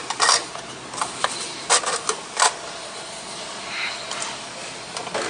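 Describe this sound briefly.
Small plastic trash carts being handled by hand, tipped into the hopper of a diecast model garbage truck and set down on concrete: irregular light plastic clicks and taps.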